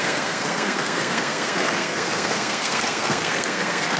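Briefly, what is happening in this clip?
Heavy rain and hail coming down hard: a dense, steady hiss with many sharp ticks of hailstones striking.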